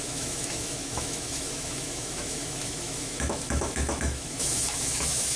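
Sliced mushrooms sizzling in hot oil in a non-stick frying pan while two wooden spatulas stir them, with a quick run of knocks of the spatulas against the pan about three seconds in. Near the end the sizzle turns louder and hissier.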